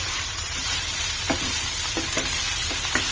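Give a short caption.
Rice noodles and vegetables sizzling in a hot frying pan as they are stir-fried, with the wooden spatula scraping and knocking against the pan.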